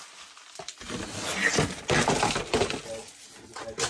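Crunching and clattering of household trash and debris, with several sharp knocks. The loudest knock comes about two seconds in.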